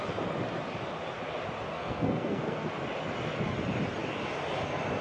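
Airbus A380's four jet engines running at low taxi thrust, a steady rushing hum as the airliner rolls slowly on the runway.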